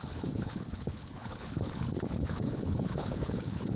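Fish thrashing and splashing in a fishing net pulled into shallow water: a dense, irregular patter of small splashes and slaps, over a steady hiss.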